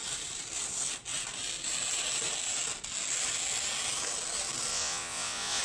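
Scissors cutting through sheet pattern paper in one long continuous cut, a steady crisp rasp with short breaks about a second in and about three seconds in.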